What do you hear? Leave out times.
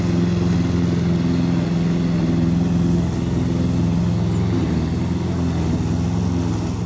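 An engine or motor running steadily: a low, even drone with several held tones.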